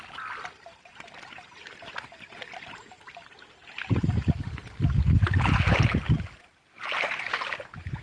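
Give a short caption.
Fish, crabs and water being shaken out of a woven bamboo fish trap into a plastic bucket.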